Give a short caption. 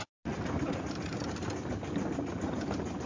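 4-inch-scale Fowler steam traction engine running along a road, heard from on board: a steady mix of its exhaust beats and iron wheels rolling on tarmac.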